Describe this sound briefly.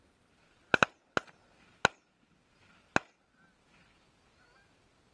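Canada geese honking, many calls overlapping and repeating.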